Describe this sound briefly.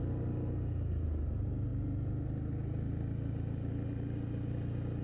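Can-Am Outlander ATV engine running steadily while riding along a gravel road.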